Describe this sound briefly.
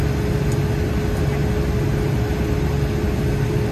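Cabin noise of a Boeing 757-200 in its initial climb after takeoff, heard from a window seat over the wing: the Rolls-Royce RB211 turbofans running steadily at climb power with airflow rumble, and a steady droning hum over it.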